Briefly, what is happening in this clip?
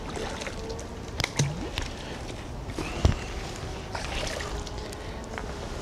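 A large neodymium magnet on a rope being worked through a shallow creek: water sloshing and trickling.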